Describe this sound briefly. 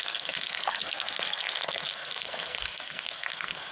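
Frog pieces deep-frying in a wok of hot, foaming oil.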